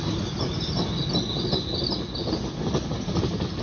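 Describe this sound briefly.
An Amtrak train rolls past.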